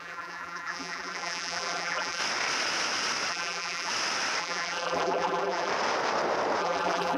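Airflow rushing over the onboard camera of a radio-controlled model plane in flight. It gets louder about one and a half seconds in and again about four and a half seconds in, as the model banks and picks up speed.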